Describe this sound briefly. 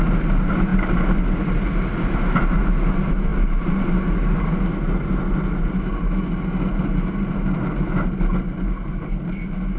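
Hard wheels of a downhill gravity cart rolling fast on asphalt.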